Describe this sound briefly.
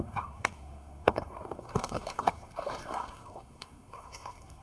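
A small bowfin (grinnel) thrashing and splashing in the water beside a kayak while hooked on the line.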